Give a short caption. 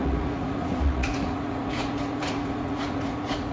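Wooden pepper mill being twisted by hand, grinding peppercorns.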